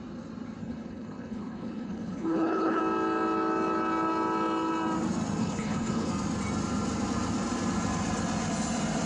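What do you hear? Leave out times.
CSX freight train's diesel locomotive approaching a grade crossing.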